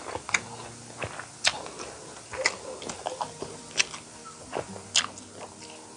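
Close-miked chewing of a mouthful of rice and chicken curry, with irregular sharp mouth clicks and smacks about once or twice a second.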